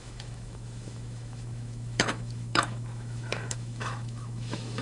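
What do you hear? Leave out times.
Kitchen dishes and utensils clinking and clattering as they are picked up and set down on a counter: a few sharp knocks.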